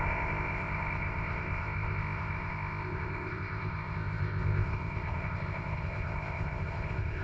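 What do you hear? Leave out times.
ATV engine running under way, its pitch dropping and climbing back up several times as the throttle or speed changes.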